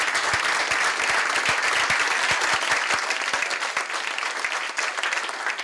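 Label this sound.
applause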